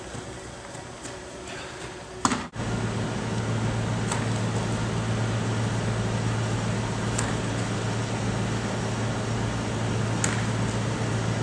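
Steady low hum of air-handling equipment, starting abruptly about two seconds in and broken by a brief cut near the end, with a few faint sharp clicks a few seconds apart.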